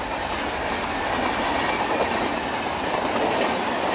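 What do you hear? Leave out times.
WAP-4 electric locomotive's horn giving three short, weird-sounding honks as it approaches.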